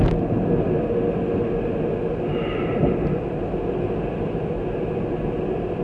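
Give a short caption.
Steady engine and road rumble of a vehicle on the move.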